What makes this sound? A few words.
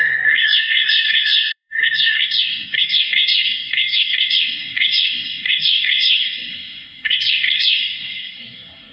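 prinia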